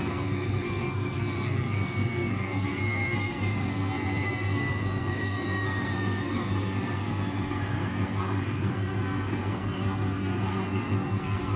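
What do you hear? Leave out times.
Luxor WM 1042 front-loading washing machine spinning an unbalanced load and winding down.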